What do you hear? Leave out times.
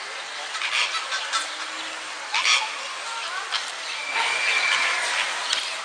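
Small birds chirping and calling outdoors: many short, scattered chirps over a steady background of outdoor noise.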